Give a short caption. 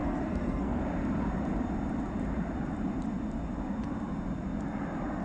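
Jet engines of an Airbus A300 airliner climbing away after take-off: a loud, steady rumble that slowly fades as the aircraft recedes.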